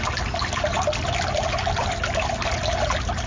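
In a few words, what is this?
water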